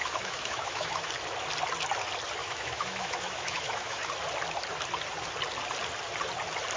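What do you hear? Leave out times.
Running water of a small stream, a steady babbling and trickling with fine splashy ticks and no change in its flow.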